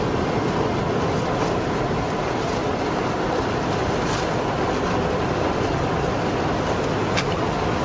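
Loud, steady road and engine noise inside the cabin of a vehicle driving along a rough road, a dense rumble with light rattles and a sharp click near the end.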